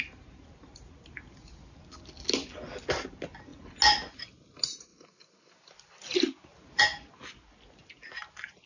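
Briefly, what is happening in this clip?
Close-up eating sounds: chewing and mouth noises.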